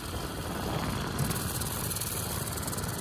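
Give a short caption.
A small engine runs continuously under a ridden vehicle.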